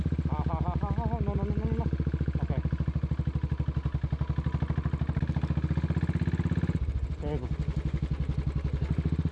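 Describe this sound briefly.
Royal Enfield Classic 500's single-cylinder engine running as the bike is ridden over a rough dirt track, a steady beat of firing pulses.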